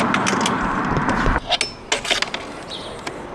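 Light metallic clicks and clinks from handling a sewer inspection camera reel and its camera head, over steady outdoor noise. The noise cuts off abruptly about halfway, leaving a few sharp clicks.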